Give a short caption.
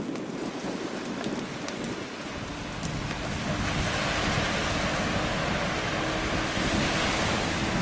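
A Gulfstream business jet on final approach: a steady engine whine with a broad rushing hiss.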